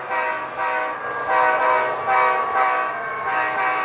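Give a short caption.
HO scale model train's sound-equipped locomotive sounding its horn, a chord of several notes played through a small speaker in a long run of short blasts with brief pauses, over the faint running noise of the train on its track.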